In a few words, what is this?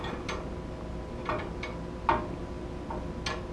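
balance scale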